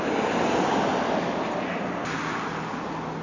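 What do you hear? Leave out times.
City street traffic noise, with cars passing on the road.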